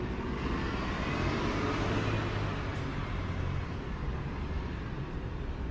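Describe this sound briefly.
Road traffic on a town street: a steady rumble of passing cars.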